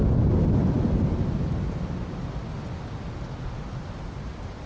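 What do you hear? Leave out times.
Steady rain.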